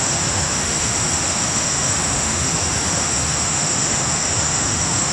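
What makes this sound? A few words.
insects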